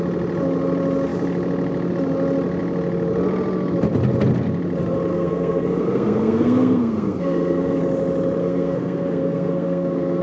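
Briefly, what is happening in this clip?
John Deere 3046R compact tractor's diesel engine running steadily at working speed as the loader bucket pushes snow.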